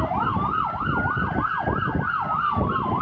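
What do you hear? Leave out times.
Fire engine sirens heard from inside the cab of the moving truck.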